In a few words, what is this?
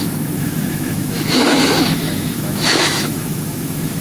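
breathing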